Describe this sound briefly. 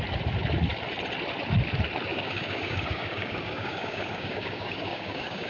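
Steady rush of water flowing through a rice-paddy channel.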